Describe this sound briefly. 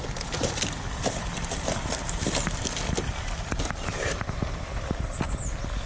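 Wood fire crackling in a Prakti wood-burning stove.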